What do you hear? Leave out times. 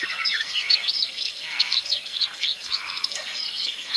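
Chorus of many songbirds singing at once, with overlapping chirps, trills and short whistled sweeps.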